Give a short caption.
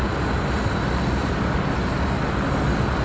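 Steady road traffic noise.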